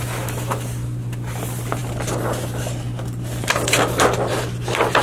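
Large paper poster rustling as it is handled, with a run of sharper crinkles and crackles from about three and a half seconds in as the sheet is curled back, over a steady low hum.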